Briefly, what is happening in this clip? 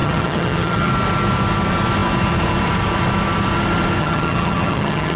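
Machinery running steadily, a low hum with a constant high whine.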